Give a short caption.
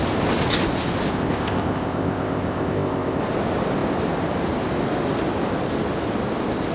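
Strong storm wind blowing steadily against the tent.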